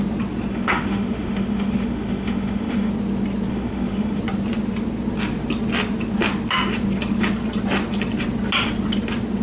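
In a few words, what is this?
cutlery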